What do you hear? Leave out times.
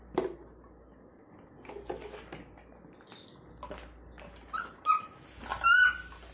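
Plastic toys knocking and clicking as they are handled.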